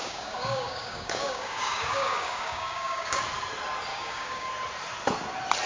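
A baseball bat striking pitched balls in a batting cage: three sharp cracks about two seconds apart, the last near the end.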